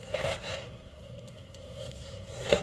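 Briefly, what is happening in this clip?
Santoku knife slicing through a cooked ribeye steak on a bamboo cutting board.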